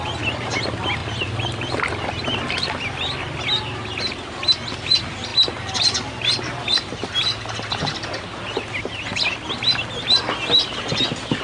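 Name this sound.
duckling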